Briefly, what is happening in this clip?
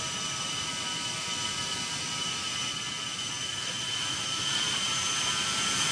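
Fairchild Republic A-10 Thunderbolt II's twin TF34 turbofan engines running with a steady high-pitched whine.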